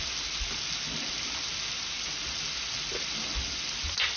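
Sausages and vegetables sizzling in a frying pan, a steady hiss, with one sharp click about three and a half seconds in.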